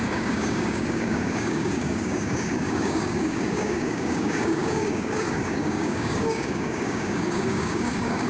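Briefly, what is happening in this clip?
Freight train of autorack and covered hopper cars rolling past at a grade crossing: a steady, unbroken noise of steel wheels running on the rails.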